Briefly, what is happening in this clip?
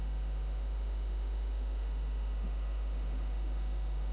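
Steady electrical mains hum in the microphone and sound system.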